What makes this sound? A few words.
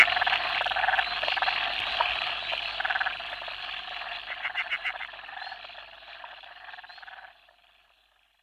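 animal calls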